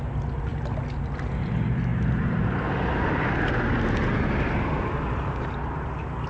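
A steady motor-like drone that grows louder about three and a half seconds in and then fades, with a few faint ticks.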